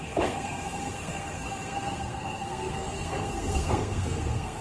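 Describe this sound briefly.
Kintetsu electric train moving along the station track, its wheels squealing steadily, with a few sharp clacks over the rail joints.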